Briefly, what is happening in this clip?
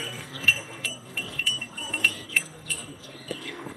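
Small birds chirping busily and rapidly.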